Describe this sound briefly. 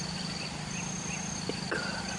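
Insects calling in a steady, regular pulse of two high notes alternating, over a low hum.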